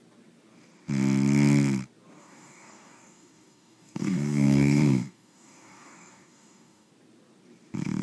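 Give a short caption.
A person snoring.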